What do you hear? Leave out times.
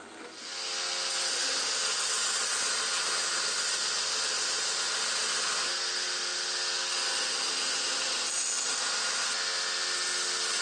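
Drill press running, with repeated bursts as the bit cuts through a stabilized walnut knife-handle scale.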